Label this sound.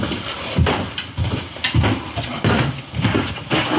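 handling noise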